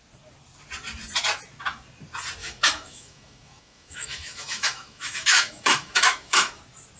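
Scraping and rustling of hands and utensils working at a kitchen counter, coming and going in short bursts, with a few sharp clicks in the second half.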